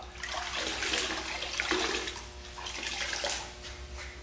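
Water sloshing and dripping in several swells as a towel is soaked in clean water to hand-rinse acid etch off bare aluminium.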